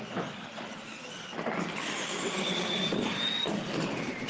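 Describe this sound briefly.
Electric radio-controlled monster trucks running on a concrete floor.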